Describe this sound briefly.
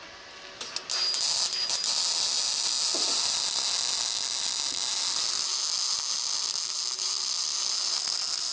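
Electric arc welding, running a bead on the steel air tank.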